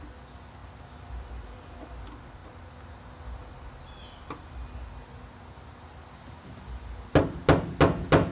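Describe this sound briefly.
Hammer striking a screwdriver against the rusted lock ring of a car's fuel tank sending unit, knocking it around to turn it past its stoppers. Sharp metallic taps come in bursts.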